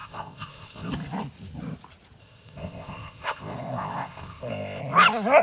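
Dogs play-fighting: low growling through the middle, a short sharp yelp a little past halfway, and loud high-pitched yips and whines near the end.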